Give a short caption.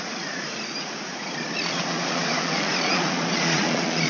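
Ocean surf breaking and washing up the beach, a steady rush that swells and fades.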